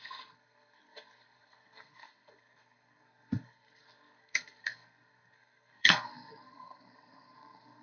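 Small handheld butane torch: a few clicks of its igniter, the loudest about five and a half seconds in, after which the flame catches and hisses faintly and steadily. It is about to be passed over wet acrylic pour paint.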